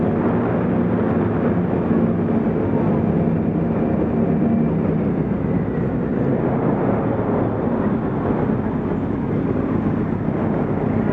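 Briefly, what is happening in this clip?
Motorcycles riding slowly together at low revs, the nearest engine a Honda CBF600 inline-four.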